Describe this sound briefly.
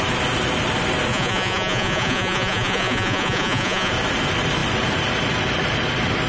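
Sawmill band saw running steadily and cutting wood fed by hand through its blade: a loud, constant machine noise with a steady hum.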